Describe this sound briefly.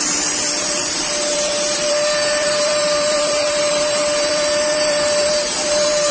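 SEMAC SM 1325 R1BP CNC router's spindle milling a wood panel: a steady whine over the hiss of the cutter, with dust extraction running.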